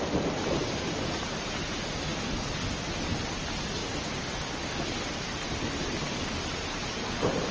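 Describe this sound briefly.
Heavy rain falling steadily, with thunder rumbling.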